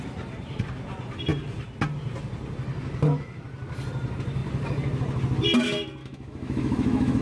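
Street traffic noise: a vehicle engine running steadily close by with a low, even throb that grows louder near the end. A few sharp clicks and clinks and a brief pitched sound stand out over it.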